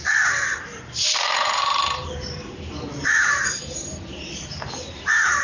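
A bird calling outdoors: three short, harsh calls about every two to three seconds. A longer rasping call about a second after the first is the loudest sound.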